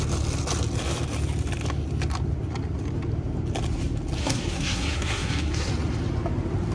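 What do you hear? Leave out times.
Handling noises while Thai iced tea is mixed: a spoon and metal cup clinking and scraping, and a plastic bag of ice rustling and crunching, with occasional sharp clinks. A steady low hum runs underneath.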